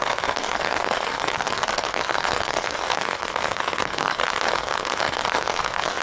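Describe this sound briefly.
Steady, gentle rain falling: a soft, even hiss made of a dense patter of individual drops.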